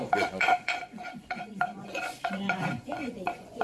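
Metal spoon scraping and knocking inside a wooden mortar, scooping out pounded som tam dressing: a quick run of clinks, about three to four a second, each with a short metallic ring.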